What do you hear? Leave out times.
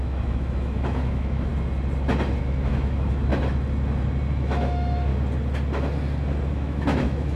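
Diesel railcar on the move, heard from on board.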